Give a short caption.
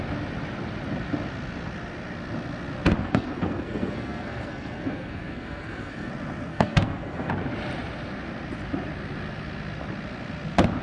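Aerial firework shells bursting.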